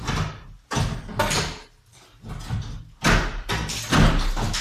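Chimney cladding being pulled and broken away by hand: a series of rough scraping and cracking noises, about six in a row, the loudest about four seconds in.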